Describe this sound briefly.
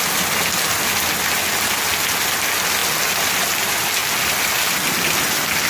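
Heavy rain falling steadily on a street and rooftops.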